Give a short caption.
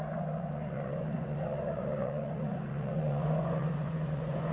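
AH-64 Apache attack helicopter flying overhead on approach: its rotors and twin turboshaft engines give a pulsing rotor beat over a steady hum.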